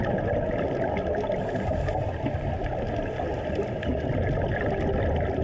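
Underwater sound picked up through a dive camera's housing: a steady, dense rush of water and bubbles with faint steady tones above it.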